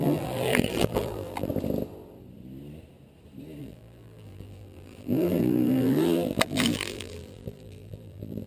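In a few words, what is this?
dirt bike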